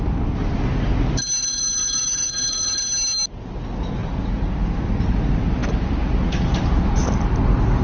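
Steady outdoor background noise, broken about a second in by a loud two-second ringing tone of several steady high pitches that cuts off suddenly.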